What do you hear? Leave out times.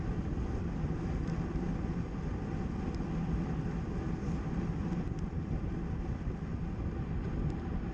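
Road bike riding at speed on asphalt: steady wind rushing over the microphone of a handlebar-mounted camera, mixed with tyre noise on the road.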